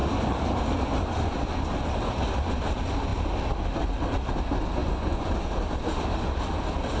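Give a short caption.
Freight cars rolling past on the rails: a steady, loud rumble of steel wheels with clicking over the rail.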